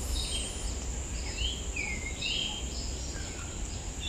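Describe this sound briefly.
Wild birds calling.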